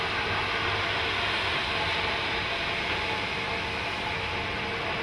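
Train of passenger carriages behind a Climax geared steam locomotive passing over a timber trestle bridge: a steady, even rushing noise with no distinct beats.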